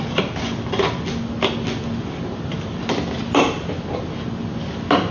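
Scissors cutting through the cardboard wall of a painted milk carton: a series of short, sharp snips at irregular intervals, the loudest about three and a half seconds in.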